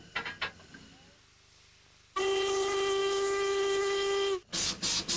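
Steam locomotive Duchess of Hamilton (LMS Coronation Pacific No. 46229) sounding its whistle with one steady, loud blast of about two seconds, then three short, loud hissing bursts of steam, as the engine is readied to move off. A few light knocks of the cab controls come before the whistle.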